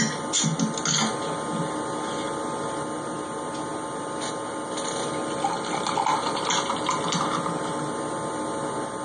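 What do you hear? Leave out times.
Steady electrical mains hum, with a few light clinks and knocks of a beer bottle and glass handled on a bar counter.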